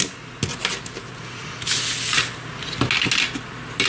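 Light handling noises: a few small clicks and a brief rustle about two seconds in, as a knitted shawl and yarn are moved about on a tabletop.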